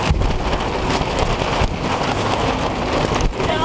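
Small open passenger boat under way in rough water: a loud, steady mix of engine noise, wind buffeting the microphone and water spray, with irregular low thumps from the hull hitting waves.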